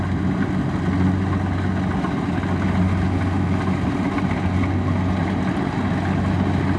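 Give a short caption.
Kubota DC70 Plus rice combine harvester's diesel engine running steadily with a low, even drone while the machine cuts and threshes standing rice.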